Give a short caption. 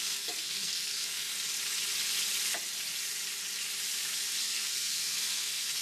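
Sliced onions and red bell peppers sizzling steadily in olive oil in a hot cast iron skillet while being stirred with a wooden spatula.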